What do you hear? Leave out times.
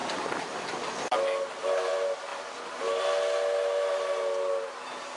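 Steam excursion train rolling along the track, a steady clatter and rumble of wheels and cars heard from an open car.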